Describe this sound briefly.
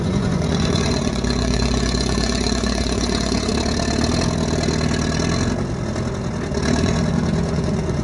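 Case 1000D crawler dozer's engine running steadily.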